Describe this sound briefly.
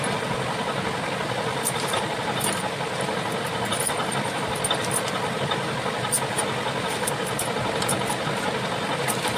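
Steady mechanical hum, with scattered small clicks and rustles of fabric and paper being handled.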